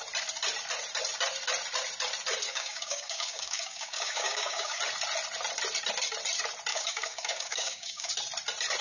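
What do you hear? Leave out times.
A utensil stirring cake mixture in a mixing bowl, scraping and tapping rapidly against the bowl.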